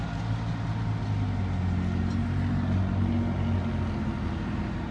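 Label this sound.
diesel locomotive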